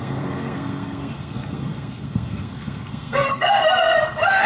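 A rooster crowing once near the end: a loud call of about one and a half seconds in three linked parts. Underneath it runs a low steady hum.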